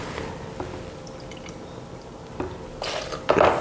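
A quarter cup of water poured from a measuring cup into a blender jar of seeds, a short pour about three seconds in after a quiet stretch with a faint clink.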